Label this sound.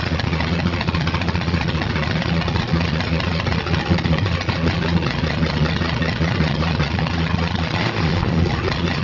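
V8 engine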